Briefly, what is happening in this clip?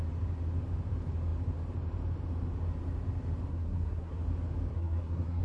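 Car engine and tyre noise heard from inside the cabin while driving steadily, a low even hum.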